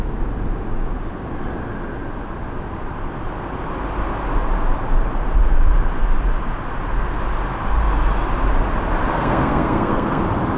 Punto Franco Nord, Trieste, Italy - sunnday afternoon quietness
quiet ambience inside of voluminous hall with decayed rooftop
8 September 2013